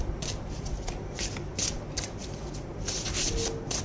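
A deck of oracle cards being shuffled by hand: an irregular run of short card-on-card slaps, two or three a second.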